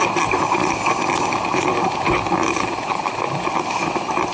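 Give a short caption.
Underwater recording of an underwater vacuum running: a steady mechanical hum, with many scattered short clicks and crackles throughout.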